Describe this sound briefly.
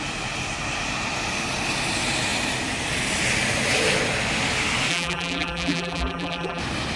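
Traffic passing on a rain-soaked road.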